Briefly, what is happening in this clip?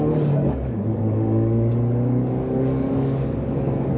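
Hyundai Veloster N 2.0-litre turbocharged four-cylinder engine, swapped into a 1991 Hyundai Excel, heard from inside the stripped cabin as it accelerates on track, its pitch climbing and dropping back several times.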